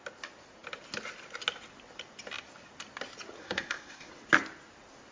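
Scattered small clicks and taps from handling a circuit board and soldering tools as a capacitor is worked free of its solder, with one sharper knock near the end.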